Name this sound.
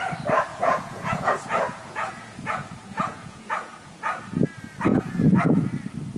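dog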